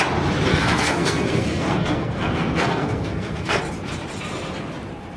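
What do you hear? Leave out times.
Freight wagon wheelsets rolling slowly on the rail with the train braking.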